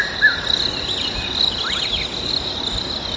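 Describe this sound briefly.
Crickets trilling in one continuous, steady high-pitched chorus, with brief chirps and short falling calls breaking in now and then.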